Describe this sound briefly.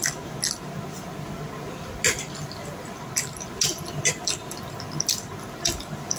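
Mouth sounds of eating chow mein noodles.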